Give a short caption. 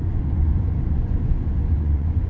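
Car engine and tyre road noise heard from inside a moving car: a steady low rumble.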